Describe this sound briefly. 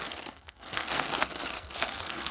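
Baking parchment crinkling and rustling as it is scrunched and folded around a rack of veal, in several bursts with short pauses.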